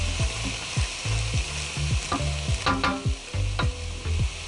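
Chicken, onion and mushroom sizzling in hot oil in a wok while a wooden spatula stirs and scrapes through them, with two sharp knocks about two and a half seconds in.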